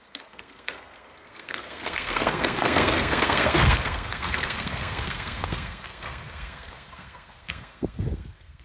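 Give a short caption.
A big white fir crashing down through the surrounding trees.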